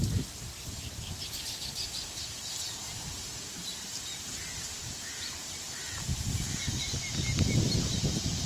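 Many small birds chirping around a colony of hanging woven weaver-bird nests: short, high, scattered chirps. A low rumbling noise on the microphone is there at the start and swells again from about five and a half seconds in, and it is the loudest sound near the end.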